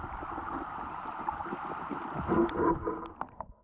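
Stream water rushing and gurgling over gravel, heard through a submerged GoPro's housing, muffled, with a few bubbly tones and clicks near the end before it cuts off suddenly.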